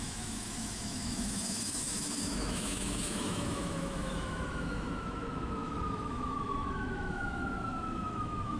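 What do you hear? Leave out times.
CAF-built metro train pulling into the station and braking to a stop.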